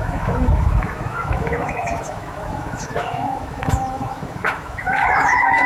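A faint, drawn-out animal call lasting nearly two seconds, starting a little after four and a half seconds in, over a quiet background with a few faint short chirps before it.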